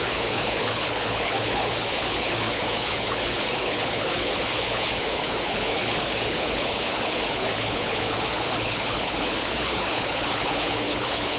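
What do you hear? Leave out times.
PET bottle recycling line running: loud, steady machine noise from the conveyors and processing units, with a faint low hum that comes and goes.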